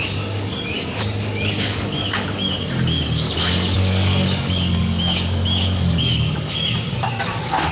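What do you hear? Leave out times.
Outdoor village ambience with a bird chirping repeatedly in short, evenly spaced calls, scattered small clicks and a low rumble in the background.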